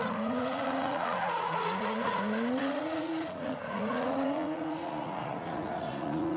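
Nissan 240SX drift car sliding with its tires squealing, the engine revving up and down several times as the throttle is worked through the drift. The revs settle and hold steady for the last couple of seconds.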